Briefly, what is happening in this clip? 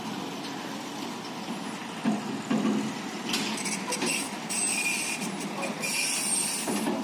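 Heavy truck hauling a multi-axle low-bed trailer loaded with a screening plant, rolling slowly past with a steady rumble.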